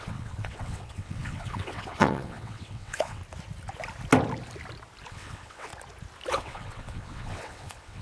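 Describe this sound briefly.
Paddle strokes in calm water: the blades dip and drip, with a few sharper splashes or knocks.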